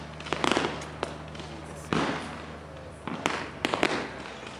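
Aerial fireworks exploding in a string of sharp bangs, each trailing off in a crackling echo. A cluster of bangs comes about half a second in, a single one just after two seconds, and a quick run of several between three and a half and four seconds.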